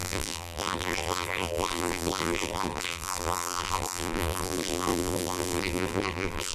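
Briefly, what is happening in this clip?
Close-miked crunching and chewing of Oven Homerun Ball, small crisp baked choux puffs: a dense run of sharp, irregular crackles as the shells break between the teeth.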